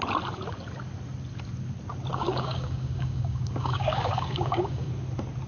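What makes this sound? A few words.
kayak paddle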